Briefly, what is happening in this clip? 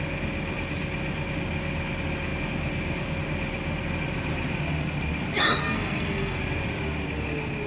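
Scania N230UD Omnidekka double-decker bus heard from inside.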